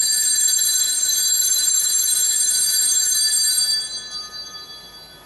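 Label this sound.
altar bells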